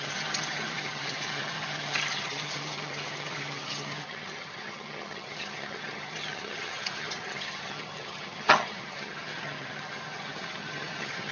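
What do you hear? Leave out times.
Tofu and mixed vegetables in tomato sauce simmering in a nonstick pan, stirred with a silicone spoon.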